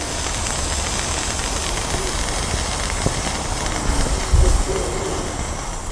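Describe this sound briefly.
Steam hissing steadily from a running RW-BL1K single-cylinder live steam engine and its boiler.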